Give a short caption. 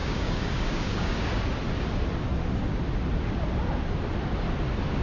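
Steady, loud roar of the Horseshoe Falls at Niagara, its water pouring down close to the deck, with wind and spray buffeting the microphone.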